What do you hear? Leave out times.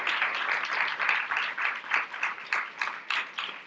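Audience applauding: a burst of dense clapping starts suddenly.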